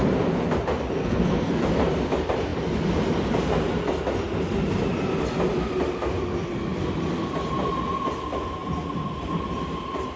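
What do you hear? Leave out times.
Subway train pulling into an underground station platform, its wheels clicking over the rail joints.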